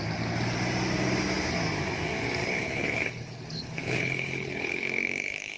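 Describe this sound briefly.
Motorcycle and off-road jeep engines running as they pass close by, with the engine pitch rising and falling several times as they rev and go past.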